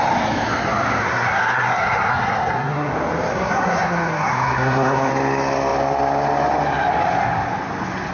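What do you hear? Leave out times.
A Ford Focus RS and a Ford Mustang drifting, with tyres squealing in long wavering screeches and engines revving hard.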